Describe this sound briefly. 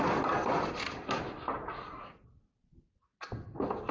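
Steel plastering trowel scraping and rubbing over freshly glued fiberglass wall canvas on a drywall window reveal, pressing it down and trimming the edge. It comes in two spells of scraping strokes with a short pause between.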